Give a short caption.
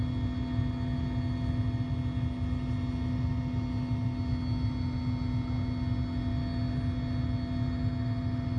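Soviet-era Mil Mi-17 helicopter in cruise flight, heard from inside the passenger cabin: its twin turboshaft engines and rotor make a loud, steady drone with a deep rumble, a strong low hum, and several fixed higher whining tones.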